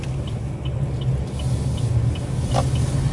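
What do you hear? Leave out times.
Car driving slowly, heard from inside the cabin: a steady low rumble of engine and tyre noise, with a few light clicks and a faint falling whine now and then.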